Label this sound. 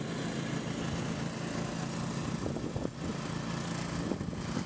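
lawn mower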